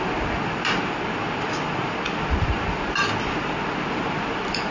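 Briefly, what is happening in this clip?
A metal spoon clinking against stainless-steel bowls on a thali plate.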